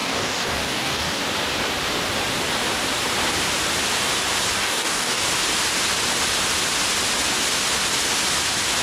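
Single-drop waterfall pouring steadily down a rock face: an even, unbroken rush of falling water.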